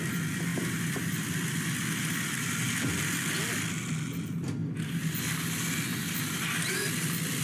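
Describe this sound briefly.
Small electric motor of a remote-control toy car whirring as it drives across the floor, over a steady low hum.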